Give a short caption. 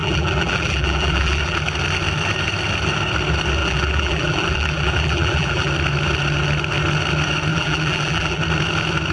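Steady, loud rush of wind over a trolley-mounted camera's microphone together with the zipline trolley's pulleys running along the steel cable at speed, a constant rumbling rush with a steady whine in it.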